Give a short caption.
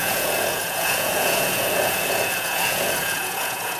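Straight-stitch sewing machine running as it stitches a seam through blouse fabric.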